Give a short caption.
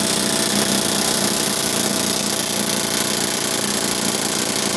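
Pneumatic aircraft riveting gun hammering steadily through a black iron extension with a brass head, driving an FAL gas block onto its barrel journal.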